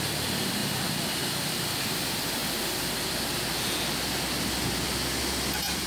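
Floodwater pouring over a concrete weir and churning below it: a steady rush of water. A brief sharp click sounds near the end.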